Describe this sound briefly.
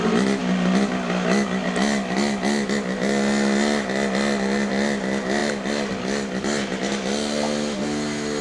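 Beta 50cc two-stroke minitrial motorcycle engine revving up and down over and over as it is ridden over rough ground.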